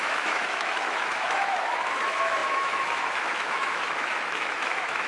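Audience applauding loudly, with a few shouts and cheers rising over the clapping about two seconds in.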